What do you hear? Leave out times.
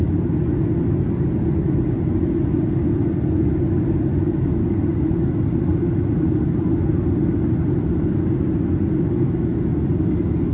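Steady low rumble inside the cabin of a Boeing 737-800 in flight, from its CFM56-7B engines and the airflow along the fuselage.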